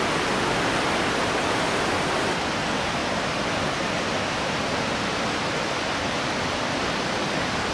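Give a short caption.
Mountain river in spate, its floodwater rushing through a rocky gorge: a loud, steady rush of whitewater.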